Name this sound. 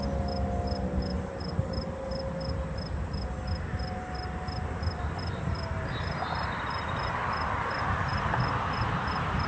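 tornado siren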